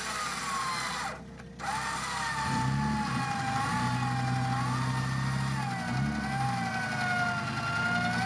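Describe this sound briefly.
Jeep Wrangler's 4.0-litre straight-six running with the revs rising and falling, over a winch whining under load with a pitch that wavers up and down as the cable hauls the Jeep up a steep bank.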